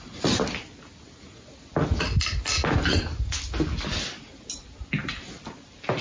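Irregular knocks and clattering of hard objects, with a single knock about half a second in and a denser run of clatter from about two to four and a half seconds in.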